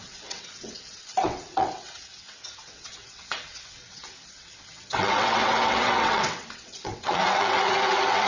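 Kitchen tap running into the sink, a steady rush of water with a low hum, starting about five seconds in, cutting off briefly and starting again. A few light utensil clicks come before it.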